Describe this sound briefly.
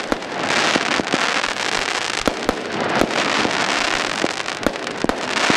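Aerial fireworks going off in rapid succession: a dense run of bangs and pops over a continuous hiss.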